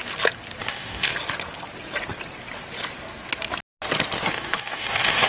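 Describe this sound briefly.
Bare hands scooping and squelching through wet mud and muddy water in a dug hole, with irregular sloshes, slaps and sharp clicks.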